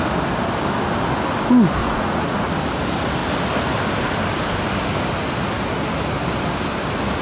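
Steady rush of a river flowing over rapids, with a brief falling tone about two seconds in.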